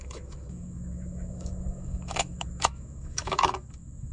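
A few sharp clicks and knocks from a plastic fish-tagging gun being handled and set down on a fibreglass boat deck while a flounder is tagged. Under them are wind rumble and a low steady hum that starts about a second in.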